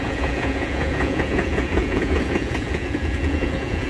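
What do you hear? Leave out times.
Railroad tank cars of a freight oil train rolling past, a steady rumble and clatter of steel wheels on the rails.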